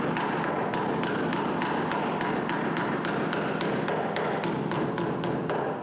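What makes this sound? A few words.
hammer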